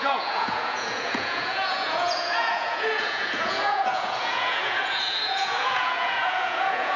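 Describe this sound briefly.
Live gym sound of a basketball game: a basketball bouncing on a hardwood court amid constant indistinct voices of players and spectators, echoing in a large hall.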